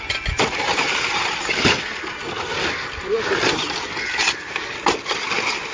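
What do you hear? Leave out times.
Large green fan-palm fronds rustling and scraping as they are handled and laid out on the ground, with several sharp cracks from the stiff leaves and stalks.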